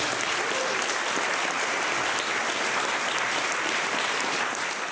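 Applause, many hands clapping at a steady level, fading out near the end.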